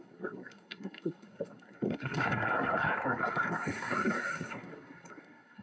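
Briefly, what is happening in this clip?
Scuba diver breathing through a regulator underwater.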